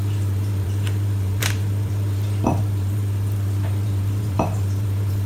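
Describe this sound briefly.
Hands scattering flaked tuna over a pizza.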